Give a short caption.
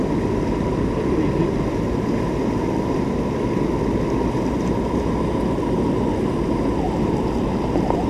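Steady rush of a shallow river flowing over stones and riffles, heard close by from where the angler stands in the water.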